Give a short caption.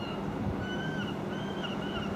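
Eurostar Class 373 electric train rolling slowly over curved points, a low rumble that grows gently louder.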